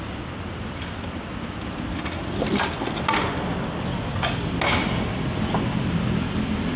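Stunt scooter riding: wheels rolling with a low rumble that builds, and four sharp clacks of the scooter hitting the ground, the loudest about three seconds in.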